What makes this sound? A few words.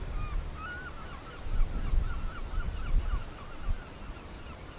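birds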